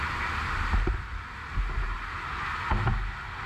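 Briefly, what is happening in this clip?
Steady hiss of a fire hose water jet spraying into a smoky burning building, over low rumbling.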